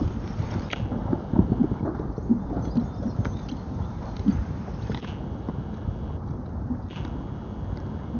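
Horse trotting on a sand arena surface: soft, muffled hoofbeats in an uneven run, with a few light clicks.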